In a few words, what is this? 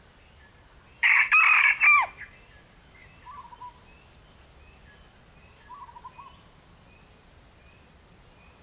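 junglefowl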